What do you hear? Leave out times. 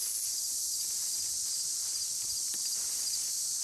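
A steady, high-pitched chorus of field insects such as crickets.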